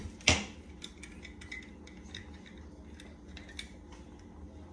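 Dishes and cutlery being handled at a kitchen sink: one sharp knock about half a second in, then scattered light clinks and taps, over a steady low hum.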